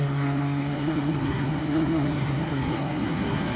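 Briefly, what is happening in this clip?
Claas Jaguar self-propelled forage harvester chopping grass, its diesel engine and chopper running steadily under load, with the tractor hauling the silage trailer alongside.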